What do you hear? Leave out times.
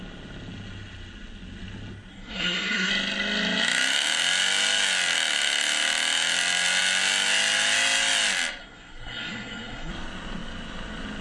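Mercedes E55 AMG's 5.4-litre V8 exhaust, fitted with C63 AMG mufflers, heard close up at the rear of the car while driving.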